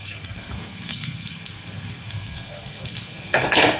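Oil sizzling faintly with small crackling ticks under a stuffed paratha on a hot tawa. About three and a half seconds in there is a brief, louder burst of noise.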